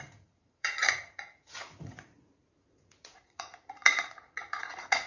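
Metal twist-off lids being screwed onto glass jars of hot jam: a run of short clicks and scrapes of metal on glass threads, in clusters with short pauses between, the busiest near the end.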